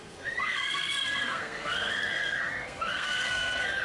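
Several riders on a motion-simulator ride shrieking, long high-pitched screams that overlap one after another, over the ride film's steady rushing soundtrack.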